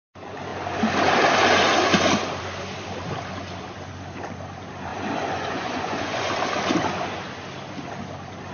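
Sea waves washing in, swelling to a peak about one and a half seconds in and again around six and a half seconds in.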